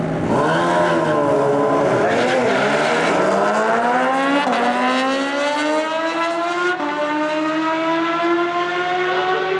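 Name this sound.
race vehicles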